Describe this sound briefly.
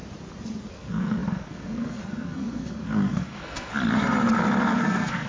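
Bison bull bellowing in the rut: a series of deep, drawn-out roars.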